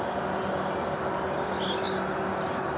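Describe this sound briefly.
Cessna Citation jet's twin TFE731 turbofans running at low power as it rolls along the runway, a steady rush with a low hum.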